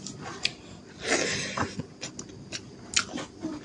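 Eating by hand: fingers squishing and mixing rice with chicken curry in a metal plate, with scattered small clicks and taps and a short rustling squish just after a second in, alongside some chewing.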